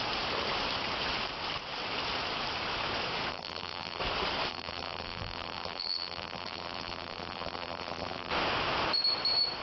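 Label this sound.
dog whistle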